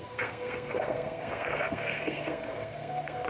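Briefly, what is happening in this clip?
A hardcover picture book's page being turned.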